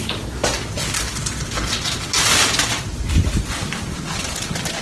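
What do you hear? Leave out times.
Food on a flat-top griddle crackling faintly, with scattered small pops of grease.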